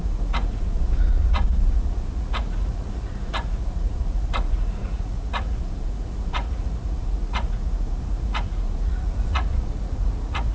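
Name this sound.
wall clock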